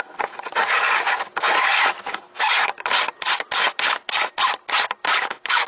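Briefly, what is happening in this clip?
Cheap screw-on wide-angle lens being threaded onto a camera's lens, heard close to the microphone as a series of rasping, grinding strokes of the threads turning.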